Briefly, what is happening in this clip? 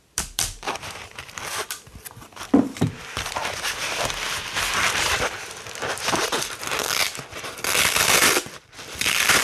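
Large black Velcro hook-and-loop panels being pulled apart again and again.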